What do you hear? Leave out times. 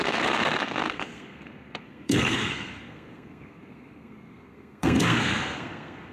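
Aerial firework shells bursting overhead.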